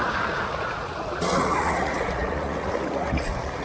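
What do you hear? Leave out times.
Small waves washing in over shallow rocks at the water's edge.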